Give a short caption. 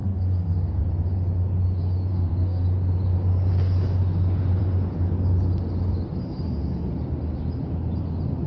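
Outdoor pasture ambience.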